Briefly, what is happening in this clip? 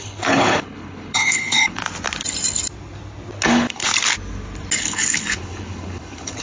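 Metal spoon and chopsticks clinking and scraping against bowls while food is mixed and served: separate sharp clinks, a few with a short ringing tone.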